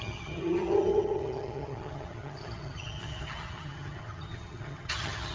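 Badminton doubles rally on an indoor court: sharp racket hits on the shuttlecock and sneakers squeaking on the court floor, with a short shout about a second in.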